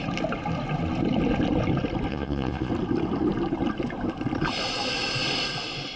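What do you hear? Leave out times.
Scuba diver breathing through a regulator underwater.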